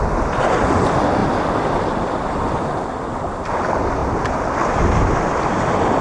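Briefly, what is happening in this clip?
Sea waves washing and sloshing close around the microphone, with wind buffeting it.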